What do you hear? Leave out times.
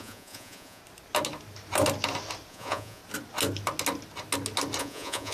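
Wrench working the brass tube nuts on a Rheem water heater's gas control valve, metal clicking and tapping on metal in rapid, irregular clusters as the fittings are turned and tightened. A faint low hum runs underneath.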